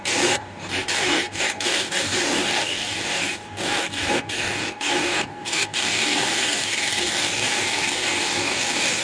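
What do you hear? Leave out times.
Turning gouge cutting a spinning blank of wet jackfruit wood on a wood lathe: a steady, rough cutting noise as chips peel off, broken by many brief dropouts.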